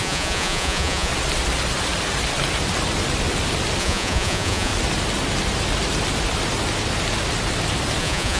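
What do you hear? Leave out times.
Steady rain falling, an even hiss that does not let up.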